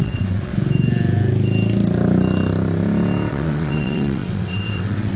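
Truck's reversing alarm beeping about every three-quarters of a second, a steady high tone, over the truck's diesel engine running steadily.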